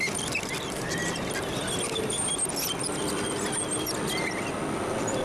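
Model Komatsu D65PX bulldozer crawling over dirt, its metal tracks squeaking and clattering in many short chirps over a steady background din.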